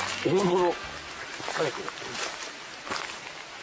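A short spoken call in the first second, then faint footsteps on a gravel and leaf-litter road.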